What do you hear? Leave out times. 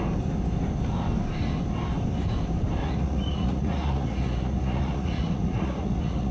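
Interior running noise of a Taiwan Railway EMU600 electric multiple unit in motion: a steady rumble of the wheels on the rails, with a thin steady whine above it and scattered light clicks.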